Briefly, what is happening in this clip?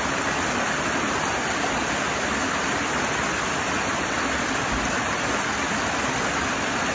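Small mountain stream splashing steadily down a cascade of boulders into a shallow pool, a constant rush of water.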